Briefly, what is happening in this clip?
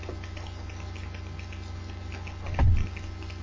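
Steady low electrical hum picked up by a webcam microphone, broken by three dull thumps.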